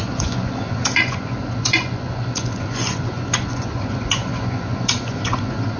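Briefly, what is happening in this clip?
Close-miked chewing with wet mouth clicks at irregular intervals, over a steady low hum.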